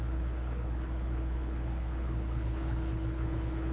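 Electrolux countertop microwave oven running with a steady hum, defrosting frozen cannelloni.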